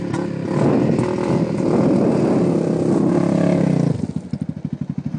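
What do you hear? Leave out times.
Yamaha YZ250 two-stroke single-cylinder dirt bike engine revving hard in long surges, the pitch rising and falling as the throttle is worked.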